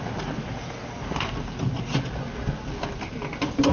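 A couple of light clicks, then near the end a cluster of louder metallic knocks and rattles as the steel side panel of a Dell Vostro 200 desktop case is handled and set against the chassis to be refitted.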